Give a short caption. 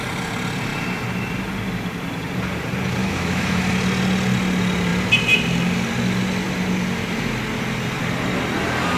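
Road traffic.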